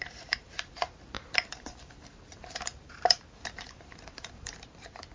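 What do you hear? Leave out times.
Light, irregular clicks and taps of small makeup items, a box and a wooden pencil, being handled close to the microphone.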